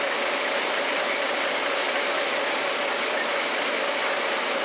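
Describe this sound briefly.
Case 1845C skid loader's four-cylinder diesel engine idling steadily after a cold start.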